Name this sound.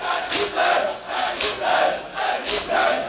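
crowd chest-beating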